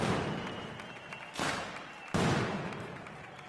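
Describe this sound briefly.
Heavy firecrackers of a mascletà going off: five loud single bangs at uneven intervals, each echoing and dying away between the buildings. Faint crowd voices between the bangs.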